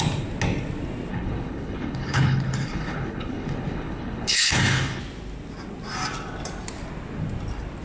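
Butane gas canister being pressed onto a portable stove's refill valve: light metal clicks and taps as the nozzle seats, with one short loud rush of noise a little past halfway as gas is pushed into the stove's storage.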